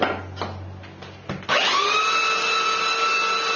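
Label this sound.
sander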